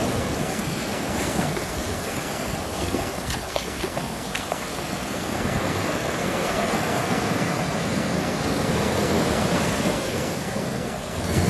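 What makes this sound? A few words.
surf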